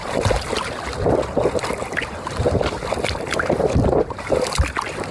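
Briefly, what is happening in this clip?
Kayak paddling.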